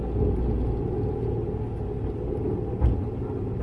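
Sailplane's main wheel rolling out on a wet asphalt runway, heard inside the cockpit: a steady rumble that eases about a second in, with a couple of short bumps near the end.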